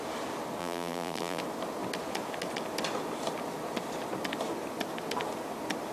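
Stylus tip tapping and clicking on a tablet as a formula is handwritten: sharp, irregular ticks several times a second, starting about one and a half seconds in, over a steady room hum.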